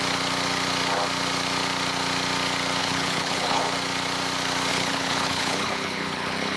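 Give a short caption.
Honda-engined gas pressure washer running steadily.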